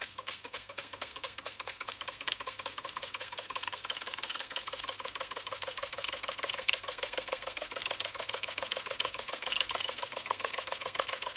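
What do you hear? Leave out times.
Schoenner "Lipsia" model steam engine running fast: a rapid, even chuffing and clatter from its cylinder and flywheel mechanism, with steam hissing.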